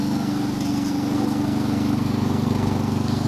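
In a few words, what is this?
lawn mower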